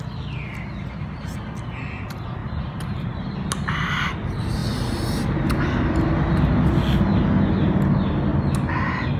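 Mouth sounds of chewing and slurping juicy lemon slices, with sharp clicks and scrapes of a metal fork and spoon against the plate.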